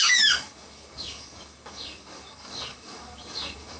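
African grey parrot giving one loud, sharp whistling call at the start, followed by a string of soft, short high chirps about twice a second.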